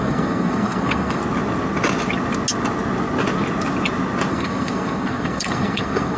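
A person chewing food with the mouth closed, with faint scattered clicks, over the steady low hum of a car cabin.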